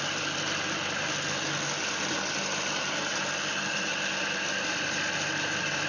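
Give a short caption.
Homemade mini corn sheller running steadily: a belt-driven electric motor salvaged from a water pump spins the shelling drum inside a wooden box while dried cobs are fed in and their kernels are stripped off, giving a continuous mechanical whirr and rattle.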